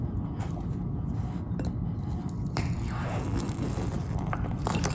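Metal hex driver prying the stuck hex off an RC car wheel, levered against the rim: faint scraping, one sharp click a little under three seconds in, and a few lighter clicks near the end.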